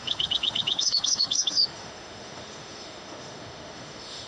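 European goldfinch singing: one quick run of about a dozen fast chirping notes lasting about a second and a half, the later notes pitched higher.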